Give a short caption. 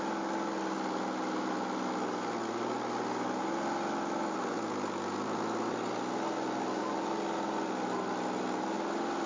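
Kubota L3408 tractor's diesel engine running steadily while it drives a rotary tiller through a flooded paddy field. Its pitch sags and recovers several times as the load changes.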